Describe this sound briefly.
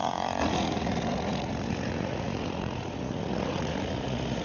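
Racing karts with tuned Honda GX200 single-cylinder four-stroke engines running on track.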